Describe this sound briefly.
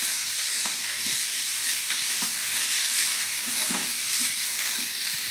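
Boiled potato cubes frying in oil in a small pan, with a steady sizzle and a spatula stirring them, knocking against the pan a few times.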